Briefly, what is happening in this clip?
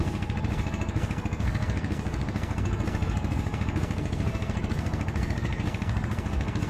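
Small boat's motor running steadily under way, with a fast, even pulse.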